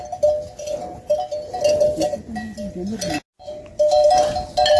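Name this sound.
animal bell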